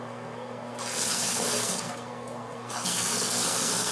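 Bathroom sink faucet running, water splashing into the basin in two spells of about a second each as the tap is opened and shut.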